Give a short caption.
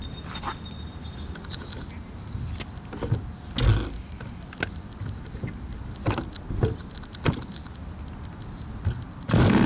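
Irregular knocks, taps and scrapes as hands and tools work on a model airplane's engine and wing.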